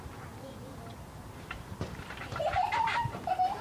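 A girl's high, wavering laugh starting a little past halfway, mixed with a few dull thuds from the trampoline mat as she drops into a split.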